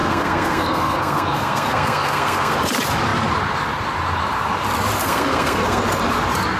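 Steady outdoor background noise with a low hum, and one sharp click a little under three seconds in.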